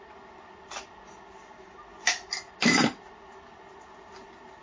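Plastic shrink-wrap being cut open on a book: a couple of small clicks, then a short crackle of the film just under three seconds in, the loudest sound.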